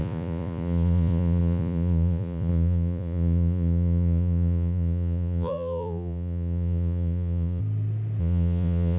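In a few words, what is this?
car engine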